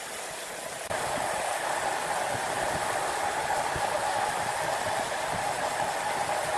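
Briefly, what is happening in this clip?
Steady running noise of a horizontal band sawmill.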